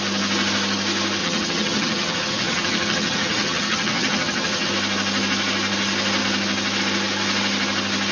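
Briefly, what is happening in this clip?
Small watchmaker's lathe running steadily on its electric motor, with its screw-cutting change gears turning: a steady low hum under a whir of the belt and gear train.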